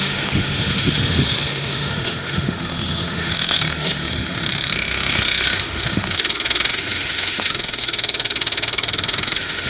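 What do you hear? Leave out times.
Massey Ferguson tractor's diesel engine running steadily as it drives with a front loader, growing louder as it comes closer.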